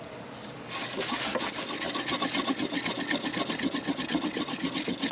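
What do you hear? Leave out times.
A wooden block rolling a cotton tinder roll back and forth on a wooden board, a Rudiger roll for friction fire.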